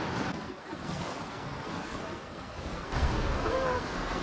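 Small surf waves washing up the beach, with wind rumbling on the microphone from about three seconds in.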